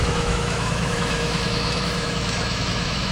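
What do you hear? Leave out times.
Claas tractor's diesel engine working under load while ploughing.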